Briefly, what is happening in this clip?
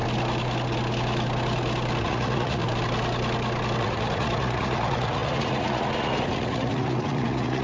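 Crawler bulldozer engine running steadily, heard up close from the machine.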